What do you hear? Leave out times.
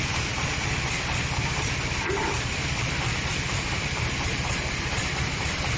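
Sawmill log bandsaw running and sawing through teak logs: a steady machine drone with a strong low hum.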